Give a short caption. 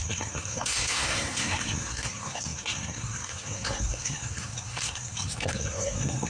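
Goldendoodle puppy chewing a raw chicken leg quarter: irregular wet clicks and crunches of teeth on meat and bone.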